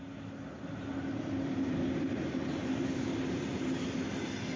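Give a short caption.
VL10U electric freight locomotive approaching and passing.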